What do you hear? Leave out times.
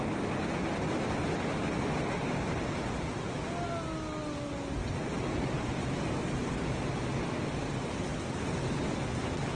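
Heavy tropical rain pouring down steadily, with water running off a roof edge.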